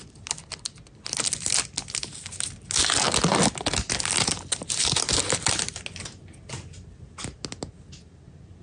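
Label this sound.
candy wrapper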